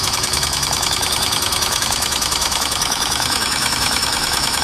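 Scratch-built live-steam model traction engine running in gear, a rapid, even mechanical clatter from its motion and gearing over a steady high hiss. It runs through a secondary gear, which the builder says keeps it quiet.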